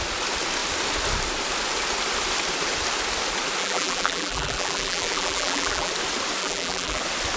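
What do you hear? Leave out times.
Small waterfall cascading down rock ledges into a shallow pool: a steady rush of falling water.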